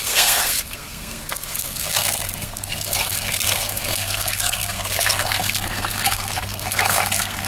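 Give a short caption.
Water sloshing and splashing in uneven bursts as murrel fish are cleaned in water.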